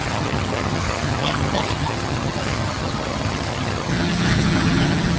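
Steady rushing water with a few faint splashes. About four seconds in it gives way to a louder low rumble of wind on the microphone.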